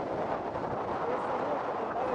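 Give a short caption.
Wind rushing over the microphone of a camera on a tandem paraglider in flight, a steady rush of airflow.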